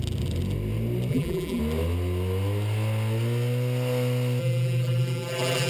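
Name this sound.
snowmobile engine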